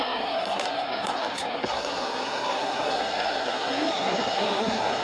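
Heavy rain lashing down, a steady hiss, with a few sharp clicks between about half a second and two seconds in.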